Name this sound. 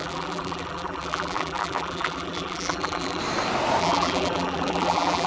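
ambience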